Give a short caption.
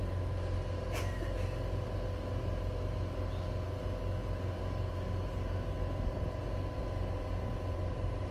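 Water-taxi boat's engine running steadily while under way, heard from on board: a loud low drone with a steady hum above it.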